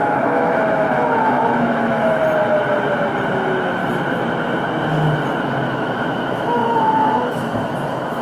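JR East E233 series electric train heard from on board motor car MoHa E233-1023 while running: steady wheel and rail noise, with the VVVF inverter and traction motor whine gliding in pitch, mostly falling, and briefly rising again near the end.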